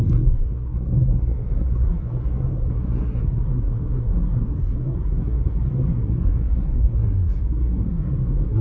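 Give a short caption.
Steady low rumble of a Mitsubishi car's engine and tyres heard from inside the cabin while driving at moderate speed.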